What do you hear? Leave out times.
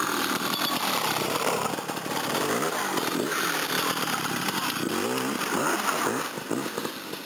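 Trials motorcycle engine revving in repeated short rising and falling blips as it works over boulders.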